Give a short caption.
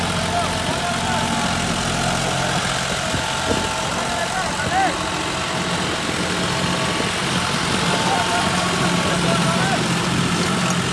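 John Deere 5310 tractor's three-cylinder diesel engine running steadily under load, driving an 8-foot rotavator that churns the soil.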